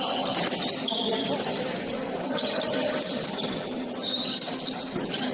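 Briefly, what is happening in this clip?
Basketball shoes squeaking on a gym floor during play: many short, high squeaks scattered throughout, with a few sharp knocks, over a low murmur of voices.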